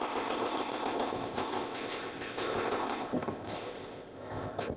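Rapid clatter of airsoft gunfire in a large warehouse arena, dense at first and thinning out after about three seconds, with one sharp crack near the end.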